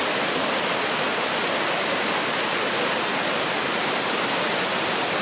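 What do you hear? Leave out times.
Steady rush of a mountain stream cascading through a narrow rock gorge.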